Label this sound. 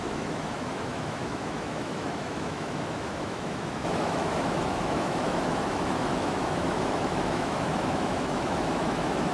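river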